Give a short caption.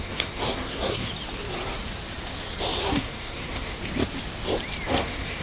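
Wild boars rooting in mud, giving short, scattered low grunts and snuffles over a steady hiss.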